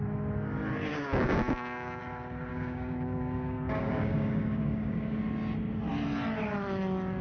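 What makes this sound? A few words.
race car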